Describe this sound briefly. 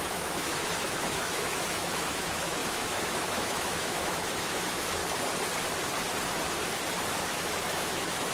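Waterfall and river rapids: a steady rush of water spilling over rocks.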